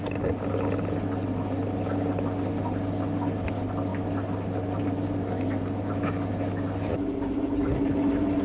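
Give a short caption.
Water running with a steady low machine hum, broken by a few sharp clicks and knocks.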